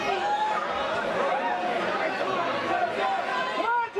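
Spectators at ringside, many voices talking and calling out over one another at once.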